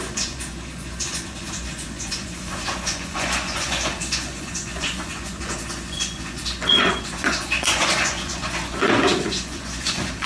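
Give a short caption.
Spice bottles being handled and shaken over disposable aluminium foil pans.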